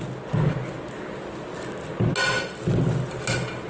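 A metal potato masher pressing down into boiled green gram and knocking against the bottom of a pressure cooker pot: a few irregular knocks, two of them louder, with a short metallic ring, and soft squishing between them.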